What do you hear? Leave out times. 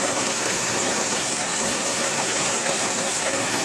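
Heavy rain falling in a steady downpour, an even hiss that does not let up.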